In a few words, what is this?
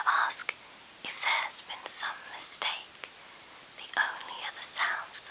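whisper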